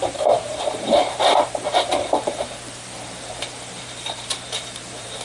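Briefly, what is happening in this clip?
Light handling noises of trading cards and packaging being moved about on a wooden table.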